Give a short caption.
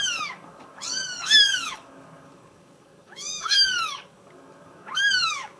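Young Bengal kitten mewing over and over: about fifteen short, high calls that each rise and fall in pitch, often coming in pairs with short pauses between.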